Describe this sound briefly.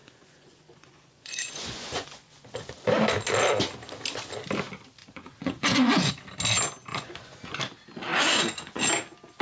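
Irregular clicks, taps and light rattles of metal mounting bolts against the plastic ceiling assembly of an RV rooftop air conditioner as the bolts are fed up through the ceiling and turned while feeling for the holes in the rooftop unit.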